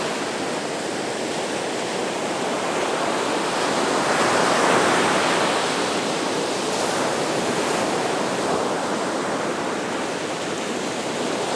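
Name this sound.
ocean waves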